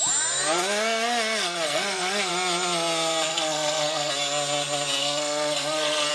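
Cordless die grinder set to about 15,000 RPM spinning up with a rising whine. Its pitch then drops and wavers as the Scotch-Brite pad is pressed onto a painted metal vise part to strip the green paint. It runs steadily under load and cuts off at the end.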